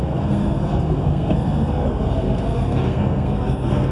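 Steady low drone of a truck's engine and tyres heard from inside the moving cab, with road noise from the wet highway.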